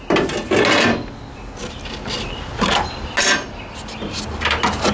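Aluminum seat panel and hatch cut-out being handled: a scraping metal rattle lasting about a second near the start, then a few light clicks and scrapes.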